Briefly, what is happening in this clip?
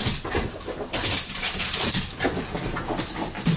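Beagle puppy running wildly over a hardwood floor.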